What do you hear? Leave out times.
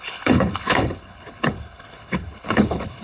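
Plastic water-filter housing being handled and fitted back onto its filter head.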